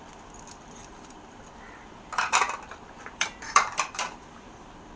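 Sharp clinks of small kitchen bowls and utensils knocking together as ingredient bowls are handled: a couple of clinks about two and a half seconds in, then four or five more about a second later.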